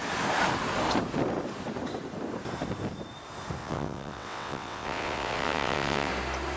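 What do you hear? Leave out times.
Outdoor street noise with wind rumbling on the camera microphone and passing traffic.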